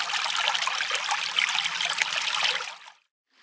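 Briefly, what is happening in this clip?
Small forest creek flowing and trickling, a steady rush of running water.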